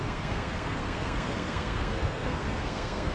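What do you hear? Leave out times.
Steady wash of ocean surf on a beach, mixed with wind rumbling on the microphone.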